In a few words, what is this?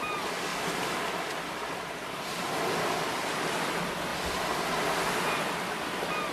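waves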